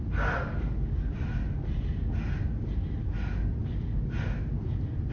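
A woman breathing hard while doing jumping jacks: a short, breathy exhale about once a second, in time with the jumps.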